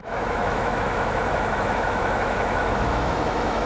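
A truck-mounted crane's engine running steadily at a rescue site. It is a continuous, even mechanical noise with a low rumble underneath and no rhythm or change in pitch.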